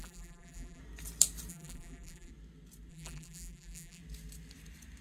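Sheet of printer paper crinkling and crackling in the hands as a folded origami frog is squeezed and one part is worked into a pocket of the other, with irregular small crackles.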